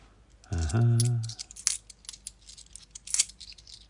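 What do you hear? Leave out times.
£2 coins clinking against one another as they are handled and sorted in the hand: a scattering of irregular, sharp metallic clinks.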